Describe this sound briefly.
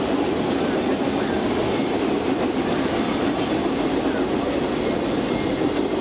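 Long freight train of autorack cars rolling past: a steady, loud rolling noise of steel wheels on rail, with faint thin high-pitched wheel squeal over it.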